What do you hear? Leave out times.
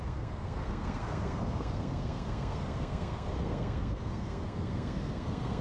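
Wind buffeting the microphone over surf washing at a jetty: a steady rushing rumble, heaviest in the low end, with no distinct events.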